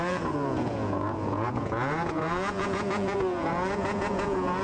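Motorcycle engine being revved: the pitch swings up and down, settles low, then climbs about two and a half seconds in and holds at a higher speed, with a fast crackle behind it.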